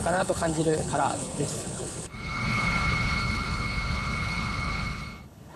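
After a brief voice, a steady mechanical roar with a fixed high-pitched whine starts suddenly and runs for about three seconds before fading out.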